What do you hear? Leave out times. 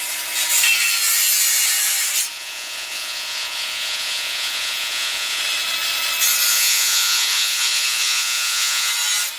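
Cordless angle grinder with a cut-off disc cutting steel at a car's rear brake hub, in several long cuts with brief pauses between them, the motor pitch shifting as the disc loads up.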